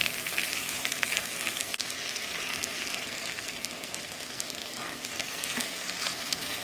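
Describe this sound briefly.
Pad see ew (wide rice noodles, chicken and Chinese broccoli) sizzling in a hot pan.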